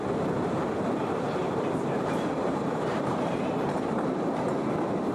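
Open-car cave tourist train running on its rails through a narrow rock tunnel: a loud, steady rumble and clatter of the wheels and cars, heard from on board.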